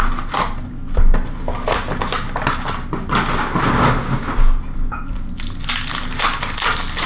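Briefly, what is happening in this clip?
A cardboard hockey-card retail box being opened and its foil-wrapped card packs crinkling and tearing open, in an irregular run of rustles and rips.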